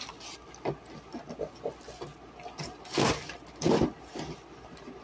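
Grocery packaging rustling and knocking as items are moved about on a table: scattered small handling sounds, with two louder brief rustles about three and three and a half seconds in.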